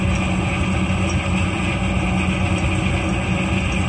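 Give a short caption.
Steady rumble of a train with a low hum, holding an even level throughout.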